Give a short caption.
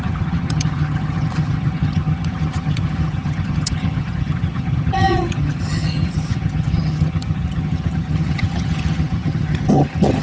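Low steady wind rumble on the microphone.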